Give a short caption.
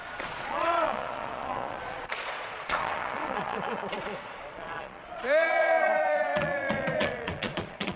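Ice hockey play heard from the bench: players' shouts mixed with sharp clacks of sticks and puck striking the boards.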